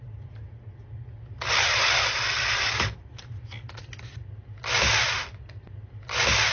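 Cordless drill with a 5/64-inch bit pre-drilling pilot holes in the CNC's YZ plate, run in three bursts: one of about a second and a half, then two short ones. Each has a thin high motor whine, and there are faint handling clicks between them.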